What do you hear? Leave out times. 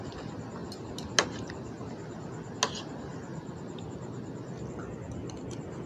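A metal fork clinking against the plate a few times as noodles are twirled and picked up.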